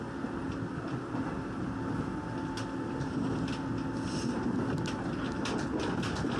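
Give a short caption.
Inside a rheostat-controlled Korail Line 1 electric train running on the track, with wheel-on-rail rumble and sharp clicks over rail joints.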